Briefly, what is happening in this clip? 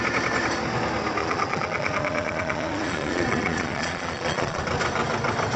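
Farm tractor engine running steadily and loud, heard from the driver's seat.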